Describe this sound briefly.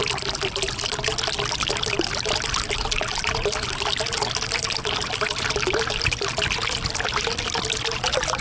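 Small waves lapping and trickling at the edge of a calm sea, a steady fizzing wash.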